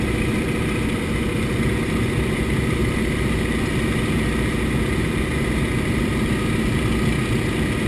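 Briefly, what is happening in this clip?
Antonov An-2's nine-cylinder ASh-62 radial engine running steadily, heard from inside the cockpit.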